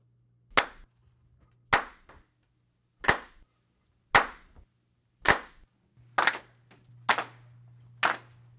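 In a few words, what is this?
hand clapping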